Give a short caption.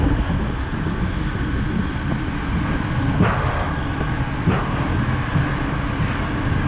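SBB Interregio train running, heard from inside the passenger car: a steady low rumble with a few sharp clicks and knocks scattered through it.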